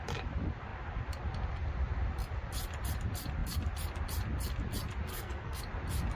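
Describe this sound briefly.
Socket ratchet wrench clicking as bolts are worked loose, in three runs of quick, evenly spaced clicks.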